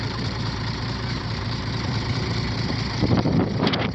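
Hino EH700 six-cylinder diesel boat engine running steadily. In the last second, louder irregular sounds rise over the engine.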